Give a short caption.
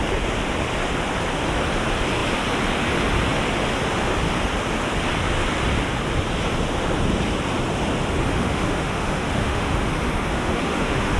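Ocean surf breaking on a sandy beach, a steady rush of waves with no distinct single crash, with some wind on the microphone.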